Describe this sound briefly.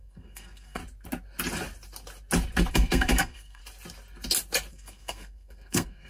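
Hands kneading and squishing a wet white-glue-and-borax slime, giving irregular sharp clicks and pops.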